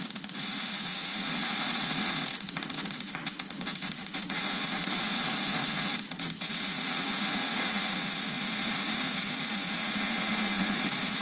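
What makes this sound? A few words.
welder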